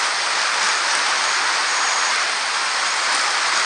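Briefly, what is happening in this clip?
Steady rushing noise of a bicycle ride heard from a camera on the bike: wind and tyre noise on a paved path, with scattered sharp clicks and ticks.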